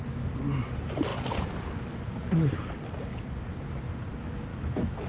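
Water sloshing and splashing around a kayak, with wind rumbling on the microphone and a few sharper splashes about one and a half seconds in and near the end. A man's voice makes two short sounds.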